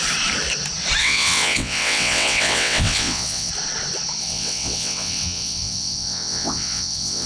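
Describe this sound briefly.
Steady high-pitched drone of insects in the riverside vegetation, with scattered clicks and knocks from fishing tackle and the boat.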